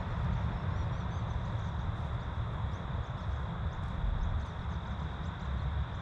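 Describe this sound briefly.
Steady outdoor background noise, mostly a low rumble with an even hiss, and faint light ticks scattered through it.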